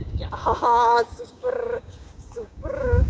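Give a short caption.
Three short, high-pitched voice calls.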